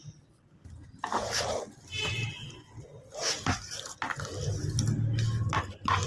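Hands mixing and squeezing flour and gram-flour dough mix in a plastic bowl, with soft rubbing and squishing sounds and a few sharp clicks against the bowl.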